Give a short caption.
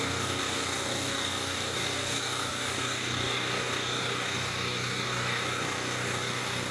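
Engine of an IGNIX 16 portable fire-extinguishing and decontamination unit running steadily at a constant speed.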